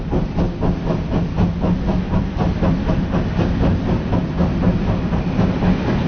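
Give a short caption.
Class 01 steam locomotive 01 118 working up a steep gradient.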